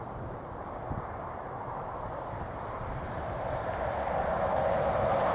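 Jet engines of a Boeing 737-800, its twin CFM56 turbofans, running with a steady rushing roar that grows steadily louder from about halfway through as thrust builds for takeoff.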